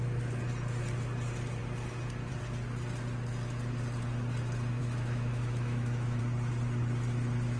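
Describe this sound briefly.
Steady low machine hum with an even, spray-like hiss: a Bitimec Wash-Bot single-brush bus washer running its brush and water against the side of a coach.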